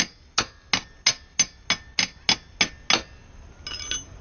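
Rapid sharp taps, about three a second, on the carburetor of a 49cc two-stroke mini dirt bike, knocking at it to free a float that may be stuck. The tapping stops a little past halfway, and a ringing metal clang comes at the very end.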